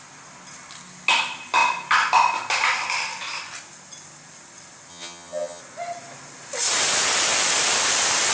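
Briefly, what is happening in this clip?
Hands peeling the skin off a green vegetable.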